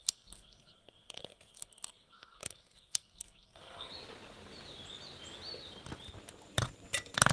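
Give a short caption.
Scattered sharp clicks and knocks.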